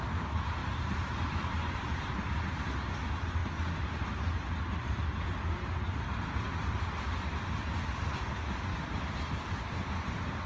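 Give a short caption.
Railroad tank cars of a freight train rolling past: a steady, unbroken rumble of steel wheels on rail.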